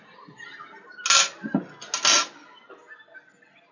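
Small metal tools and hardware set down on a glass tabletop: two sharp metallic clinks about a second apart, with a duller knock between them.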